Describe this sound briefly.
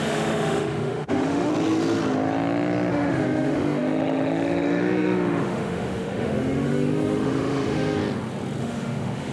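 ATV engines revving hard as four-wheelers churn through a mud pit, the pitch climbing and dropping repeatedly with the throttle.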